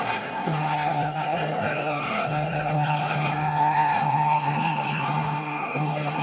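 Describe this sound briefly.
Ambulance siren running continuously, alternating slow rising-and-falling wails with stretches of fast yelping warble.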